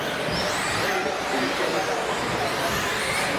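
Several 1/10-scale electric short-course RC trucks racing together: high motor whines rising and falling as they accelerate and brake, over steady tyre and track noise.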